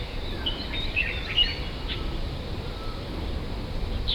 TaoMi Village, Nantou County - Birdsong
Birdsong
Binaural recordings
Sony PCM D100+ Soundman OKM II
Puli Township, Nantou County, Taiwan